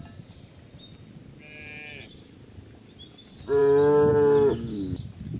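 Cattle mooing: a short, fainter moo about one and a half seconds in, then a loud moo lasting about a second from about three and a half seconds in, falling in pitch as it ends. A cowbell rings briefly at the very start.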